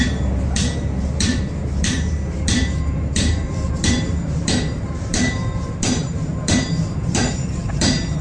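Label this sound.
chipping hammer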